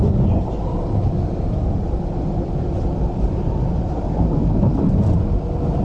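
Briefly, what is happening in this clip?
Steady low rumble of a CRRC Changchun-built MTR TML C-train running between stations, heard inside the passenger car: wheels on rail and car-body noise.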